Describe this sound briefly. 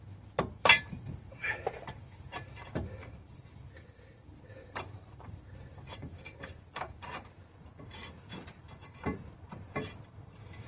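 Scattered metal clinks and knocks as steel press adapters are set into a homemade bottle-jack ball joint press frame.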